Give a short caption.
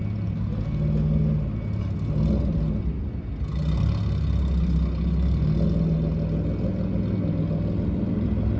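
Mercedes-Benz 190E with a straight-piped exhaust, catalytic converter and rear muffler removed, driving off at low speed.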